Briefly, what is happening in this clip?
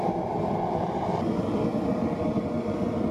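Gas burner of a backyard metal-melting furnace firing at full, a steady loud roar whose tone shifts a few times.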